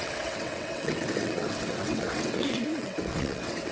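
Electric hand mixer running steadily at high speed, its beaters whipping eggs and sugar in a stainless steel bowl toward the high-peak stage for a sponge cake batter.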